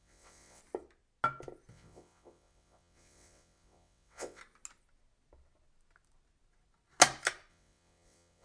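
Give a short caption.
Fletcher point driver firing framing points into the back of a wooden picture frame.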